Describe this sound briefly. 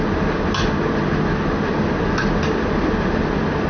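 Steady background hum with a handful of short, sharp light clicks and taps from the paper sheet and cake board being handled around the base of a frosted cake on a turntable.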